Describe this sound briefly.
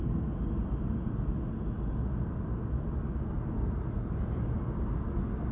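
New York City subway train pulling out of an underground station.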